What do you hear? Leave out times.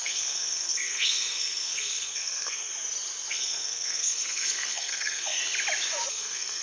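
Rainforest ambience.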